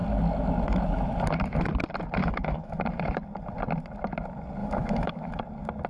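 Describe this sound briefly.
Polini 250 two-stroke engine of an ultralight trike running steadily with wind noise on final approach.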